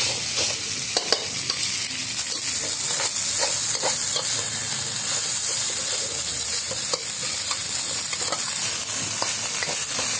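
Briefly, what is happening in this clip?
Fried rice with squid ink sizzling in a wok while a metal spatula stirs and scrapes it, with many short clicks of the spatula against the pan.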